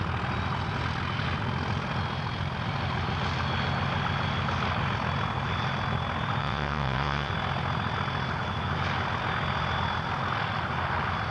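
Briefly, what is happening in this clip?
Class 56 diesel locomotive 56034 working a loaded MGR coal train, its engine running steadily under load.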